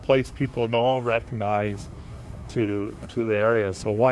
Through telling and sharing stories about the East Village, the project gives space to experiences and histories that are not adequately recognized.
AB, Canada, 1 March 2012